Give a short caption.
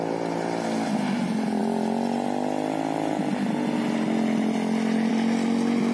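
Student-built go-kart's small petrol engine running under throttle as the kart is driven, its pitch rising and falling again and again as the driver opens and eases the throttle.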